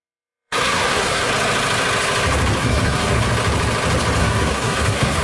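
Front-loading washing machine running with a house brick in its drum: a rapid, loud rattle of the brick hammering round inside, the whole machine shaking and thudding as it rocks. A heavy low rumble builds about two seconds in. It starts after a short silence.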